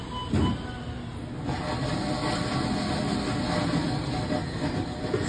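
Steady background noise of a busy deli counter, with one sharp knock about half a second in. The noise grows denser and fuller from about two seconds on.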